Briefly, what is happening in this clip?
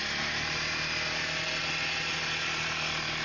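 Quad bike (ATV) engine running under way, heard from the rider's seat.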